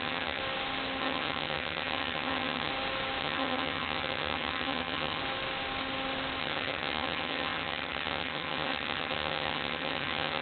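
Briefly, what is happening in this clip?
Steady electrical hiss and hum with a few fixed tones.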